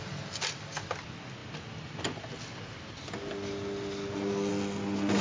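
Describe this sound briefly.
Electric blender mixing a fruit shake.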